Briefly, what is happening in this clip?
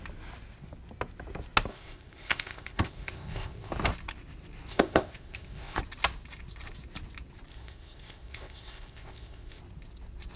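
Light metal clicks and short scrapes as a gloved hand threads a Honda Gold Wing's oil drain plugs back in by hand.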